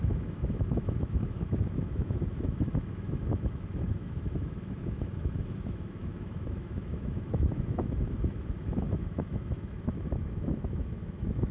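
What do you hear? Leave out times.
Riding a motorbike along a road: wind rumbling and buffeting on the microphone over the bike running.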